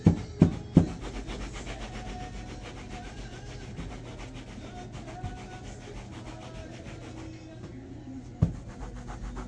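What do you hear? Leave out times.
Shoe shine in progress: steady quick rubbing strokes over a leather shoe.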